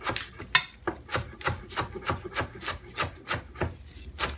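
Kitchen knife chopping green onions on a cutting board, with quick even strokes at about five a second.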